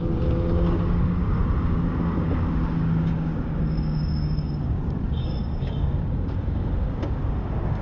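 Road traffic: vehicle engines and tyres running, with a low steady engine drone through the first half.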